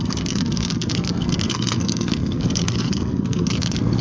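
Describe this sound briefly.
Movement along a dirt path strewn with dry straw and twigs: a steady low rumble with frequent sharp crackling clicks.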